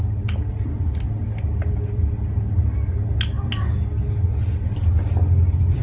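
Honey poured from a plastic cup onto soft soap ingredients in a clay pot: a few light clicks and soft sticky sounds over a steady low hum.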